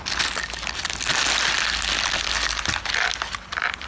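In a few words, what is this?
plastic bag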